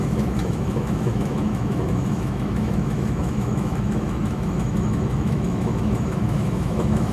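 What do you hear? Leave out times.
SLM Re 420 electric locomotive and its train running steadily along the track, heard from the driver's cab: a constant low rumble of wheels on rails, with a faint steady high whine.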